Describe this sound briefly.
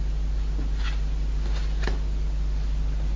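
Oracle cards being picked up, slid and laid down on a card-spread mat.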